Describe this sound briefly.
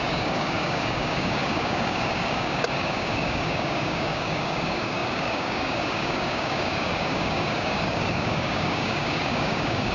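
Severe thunderstorm wind and heavy rain: a loud, steady rushing noise.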